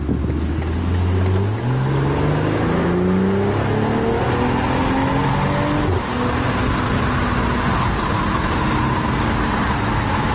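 A BMW X3 M40i's 3.0-litre twin-scroll turbocharged straight-six on its stock exhaust accelerating hard. Its pitch climbs steadily for about six seconds, then it eases off to a steady cruise under loud wind and road noise coming in through the open windows.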